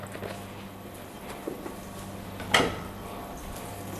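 Butter and a little cooking oil warming in a wok, with a faint crackle over a steady low hum. A single sharp knock a little under three seconds in is the loudest sound.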